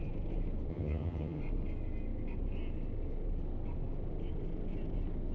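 Deep, steady bass from three Skar EVL 15-inch subwoofers on a 3,000-watt Audiopipe amplifier in an 11-cubic-foot box tuned to 31 Hz, heard from outside the truck.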